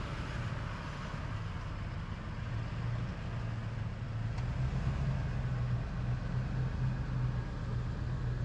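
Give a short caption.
Lexus GX460's V8 engine running as the SUV drives off-road over a dirt trail.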